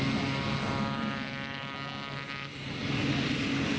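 RAF Short Tucano T1's single turboprop engine and propeller as the trainer rolls fast along the runway: a whine of several tones over propeller noise, giving way about three seconds in to a louder, brighter rush.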